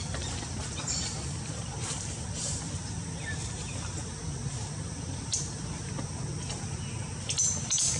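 Outdoor ambience: a steady low hum with a few short, high-pitched chirps, the loudest about five and a half seconds in and a close pair about seven and a half seconds in.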